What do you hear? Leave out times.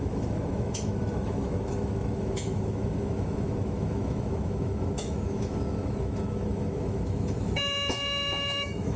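Electric train running along the line, heard from the driver's cab: a steady low rumble of wheels on rail and running gear.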